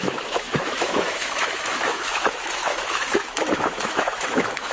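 Shallow stream water splashing as legs wade and kick through it, a run of irregular splashes and sloshes.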